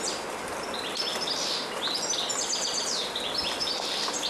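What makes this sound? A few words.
goldfinch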